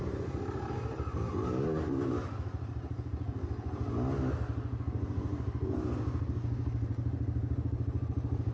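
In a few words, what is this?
dirt bike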